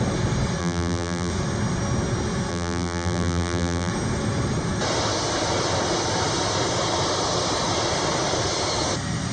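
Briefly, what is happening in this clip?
A-10 Thunderbolt II's twin TF34 turbofan engines running on the ground, a steady loud jet rush and whine.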